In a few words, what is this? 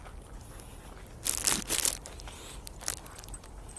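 footsteps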